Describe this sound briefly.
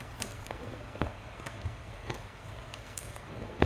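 Select Soccer trading cards handled by hand: faint, irregular clicks and flicks of card stock, about ten in all.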